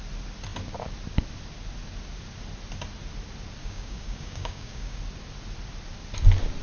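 A few faint, separate computer clicks over a low steady hum, followed by a couple of soft low thuds near the end.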